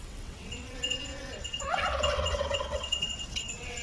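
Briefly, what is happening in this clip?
Boer goats bleating: a series of drawn-out calls that rise and fall in pitch.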